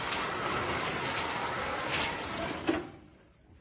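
Ride-on tracked robot turning in place on concrete: a steady mechanical grinding and rattling of its drive and rubber tracks, which stops about three seconds in. A brief voice follows near the end.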